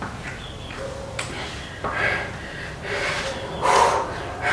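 A woman breathing hard through an exercise hold: about six short, forceful exhales, roughly one a second, the loudest about four seconds in.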